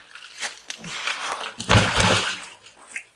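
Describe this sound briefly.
Crunching and rustling of dry leaves and twigs underfoot as a person moves around an old tyre.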